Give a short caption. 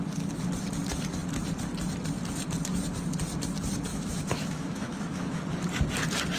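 Large knife cutting through a netted pork roast on a plastic cutting board: faint scraping and slicing strokes over a low steady hum.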